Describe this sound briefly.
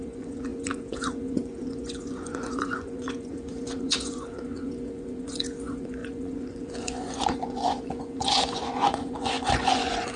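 Close-up mouth sounds of eating thick clay pot paste off a spoon.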